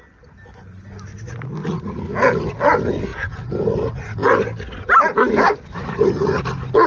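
Shepherd dogs squaring off: a low, steady growl builds about one and a half seconds in, with a run of loud barks over it. The dogs are close to a fight.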